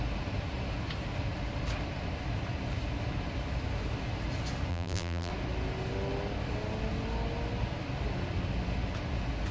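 Steady low rumble heard from inside a parked car's cabin, with a few faint clicks from rummaging in a dumpster about one and a half seconds in and again around the middle.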